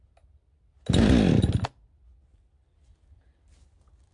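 Husqvarna 545 AutoTune chainsaw's two-stroke engine firing briefly on a starter-cord pull during a choked cold start. It catches for under a second, its pitch falling, and dies: the first pop that tells you to take the choke off before pulling again.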